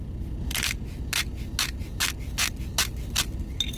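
Himalayan pink salt grinder being twisted, grinding salt crystals in a quick run of about ten gritty rasps. A few small clicks follow near the end as the grinder is handled.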